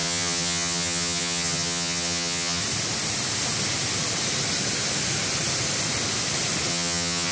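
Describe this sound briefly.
Steady rushing noise with no distinct events.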